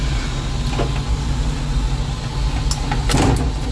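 A sharp plastic pop about three and a half seconds in as the white PTFE filament tube is pulled out of the 3D printer print head's push-fit coupling, with a few faint clicks of handling before it, over a steady low hum.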